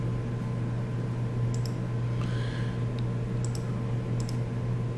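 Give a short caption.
Typing on a computer keyboard.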